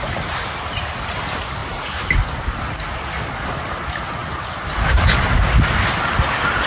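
Crickets chirping in a steady, evenly pulsing high trill. A few low thumps come about four and a half to five and a half seconds in.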